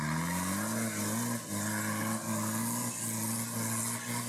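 Mitsubishi Pajero's engine revving hard under load as it climbs a steep dirt slope. The revs rise over the first second, then hold high with a couple of brief dips.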